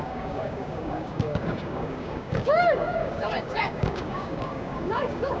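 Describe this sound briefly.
Short shouted calls from people around a soccer game.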